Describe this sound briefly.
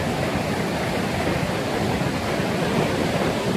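Ocean surf breaking on a rocky shore: a steady, even rush of waves.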